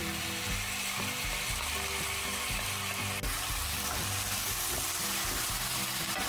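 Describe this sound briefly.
Cabbage, onion and carrot sizzling in a frying pan with chilli seasoning sauce while a wooden spatula stirs them, with occasional scrapes and taps of the spatula on the pan.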